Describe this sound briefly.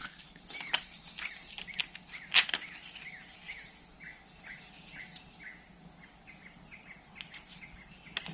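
Hands peeling a vinyl registration decal off its backing and pressing it onto a boat hull with a plastic squeegee card.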